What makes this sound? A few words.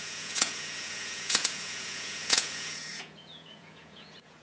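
MIG welder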